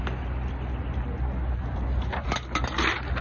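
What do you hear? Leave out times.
Steady low rumble of city street traffic.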